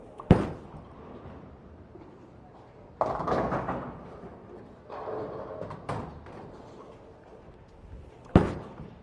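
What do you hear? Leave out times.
Bowling alley noise: three sharp knocks and three longer crashing clatters over a steady background, the sound of bowling balls hitting the lanes and pins being knocked down.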